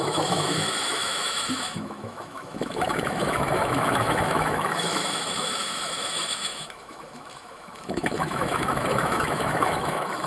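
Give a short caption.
Scuba regulator breathing picked up through the camera's underwater housing.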